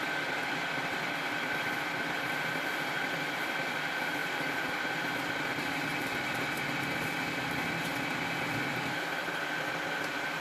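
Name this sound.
lathe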